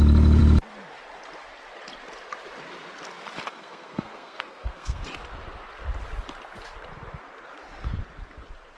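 A steady engine hum cuts off under a second in. After it comes faint shallow water trickling and lapping among shoreline rocks, with irregular low gusts of wind on the microphone.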